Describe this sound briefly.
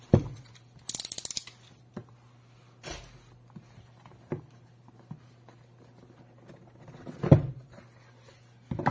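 Hands unwrapping and opening a cardboard tablet box: plastic wrap crinkles and tears and cardboard rustles and slides, in irregular bursts. The lid comes off, and there are a few sharp knocks as the box is handled.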